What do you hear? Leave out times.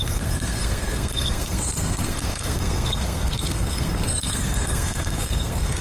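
Layered fantasy-forest ambience: a steady low rumble under scattered high, chime-like tinkling tones.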